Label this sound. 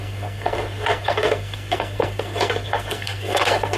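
monitor stand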